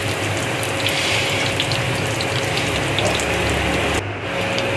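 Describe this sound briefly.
Samosas deep-frying in hot ghee: a steady sizzle of bubbling fat with a few small pops.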